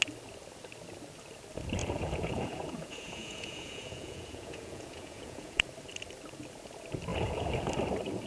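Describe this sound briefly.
Scuba breathing through a regulator underwater.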